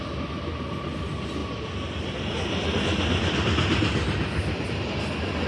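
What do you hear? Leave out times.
Freight train locomotive horn sounding several blasts.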